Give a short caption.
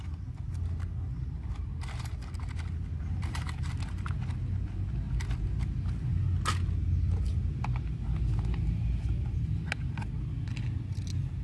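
Handling noise from a plastic toy RC rock crawler and its transmitter: scattered clicks, taps and scrapes as AA batteries are fitted into the transmitter and the car's battery lead is handled.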